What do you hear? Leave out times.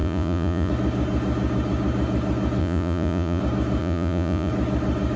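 Electric pottery wheel's motor running at a steady speed with a constant hum and a fast, even pulse.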